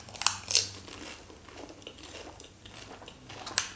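Close-miked biting and chewing of a crisp golgappa (pani puri) shell: several sharp crunches in the first second, softer chewing, then another crunch near the end.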